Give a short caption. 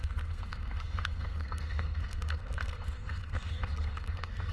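Wind buffeting and ride noise on a handlebar-mounted camera as a mountain bike rolls fast over a rough dirt trail: a steady low rumble with frequent sharp clicks and rattles from the bike.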